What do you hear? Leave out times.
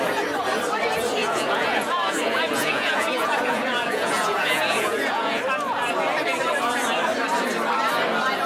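Many people talking at once, a steady hubbub of overlapping conversations as an audience mingles and introduces themselves.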